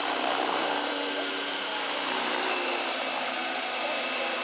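Align T-Rex 600 radio-controlled helicopter coming in low and touching down, its motor and spinning rotor giving a steady whine. The pitch steps up slightly about halfway through, once the model is on the ground.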